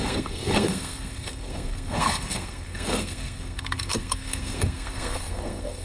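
Car seatbelt being pulled across and fastened: the webbing slides in a few short swishes, then the buckle clicks sharply about three and a half seconds in, with another click a second later.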